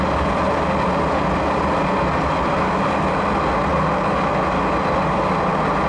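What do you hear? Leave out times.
Sanriku Railway 36-100 series diesel railcar running steadily through a long tunnel. Its engine and wheels on the rails make a loud, unbroken running noise with no changes.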